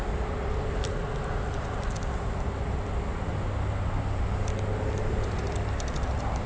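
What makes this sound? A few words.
outdoor ambience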